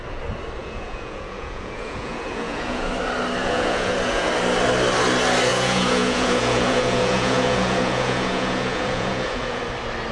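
A motor vehicle passing close by. Its engine hum and road noise swell, are loudest about halfway through, then fade away.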